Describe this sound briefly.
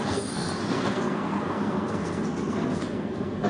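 Steady running noise inside a tram: a low hum under an even rumble.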